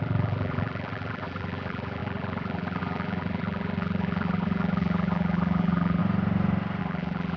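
Riding lawn mower's small engine running steadily as it drives along, a constant low drone that shifts slightly about a second in and again near the end.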